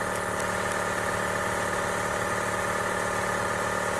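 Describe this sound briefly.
A machine running steadily: an even mechanical drone with several fixed, high whining tones and no change in speed or level.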